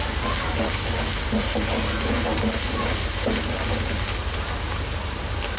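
Chopped onion, garlic and grated carrot sizzling steadily in hot oil in an aluminium kadhai, being lightly sautéed, with a few faint scrapes of the stirring spatula and a sharp click near the end.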